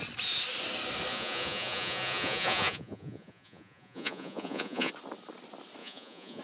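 Electric drill boring a hole through the sheet-metal body pillar of a Sprinter van: a steady whine for about two and a half seconds that cuts off suddenly about two and a half seconds in. A few light clicks and rattles follow.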